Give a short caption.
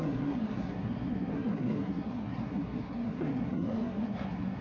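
Running noise of a JR Kyushu 813 series electric train heard from inside the driver's cab: a steady low hum from the running gear and wheels.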